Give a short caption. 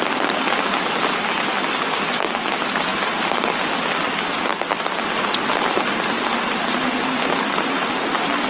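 Steady heavy rain falling, with many sharp individual drop hits.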